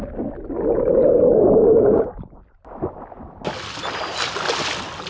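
Churning air bubbles heard underwater, muffled and dull, as a body plunges into the sea. About three and a half seconds in, the sound opens up into the splashing of a person swimming at the surface.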